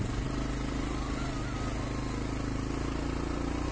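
Bajaj Pulsar 220F's single-cylinder engine running steadily while the bike rides over a rough dirt track, its note rising slightly near the end.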